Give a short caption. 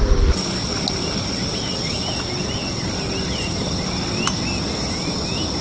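Outdoor ambience.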